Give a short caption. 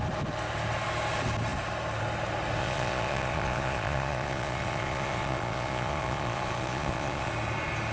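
Harvest machinery's diesel engine running steadily, a constant low drone with mechanical noise over it and no pauses.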